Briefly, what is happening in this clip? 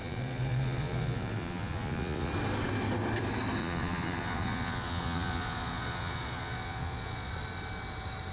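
Blade CP Pro 2 electric collective-pitch RC helicopter flying: a steady high motor-and-gear whine with the whir of the rotor blades, its pitch and loudness swelling and dipping as it maneuvers.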